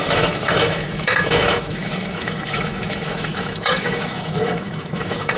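Wooden spoon stirring chicken pieces in a stainless steel pot, scraping and knocking against the pot's sides over a low frying sizzle. The sharpest knock comes about three and a half seconds in.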